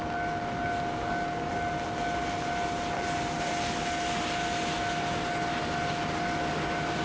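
KiHa 20 diesel railcar rolling into the platform, its engine and wheel noise growing from about three seconds in. Under it a railway warning alarm sounds steadily, a held tone with a pulsing higher note.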